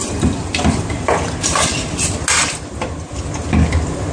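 A metal spoon stirring chicken pieces in a pot, clinking and knocking against the pot at irregular moments, with one louder knock about halfway through.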